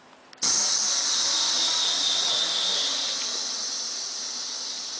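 A loud, steady, high-pitched hiss that starts suddenly about half a second in and slowly grows weaker.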